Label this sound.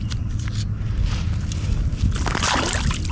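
fish splash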